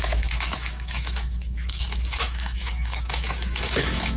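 Rustling and crinkling of trading cards being handled and flipped through, with many short sharp flicks and clicks; the loudest come about four seconds in.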